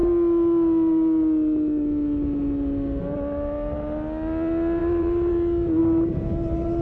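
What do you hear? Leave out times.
Yamaha R6's high-revving inline-four engine through an Akrapovic Evolution Racing exhaust, running hard as the bike is ridden, its pitch rising and falling slowly with several quick steps along the way.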